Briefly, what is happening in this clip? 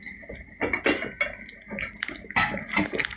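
Metal spoon stirring meat in a pot of tomato sauce and broth: faint, irregular small clicks and taps against the pot with wet liquid sounds.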